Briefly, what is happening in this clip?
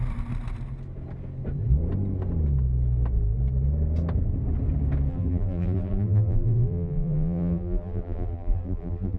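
Nissan 300ZX's V6 engine pulling hard, its pitch climbing and dropping back again and again as it revs up and shifts, heard from inside the car.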